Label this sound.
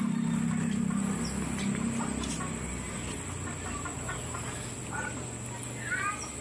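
chicken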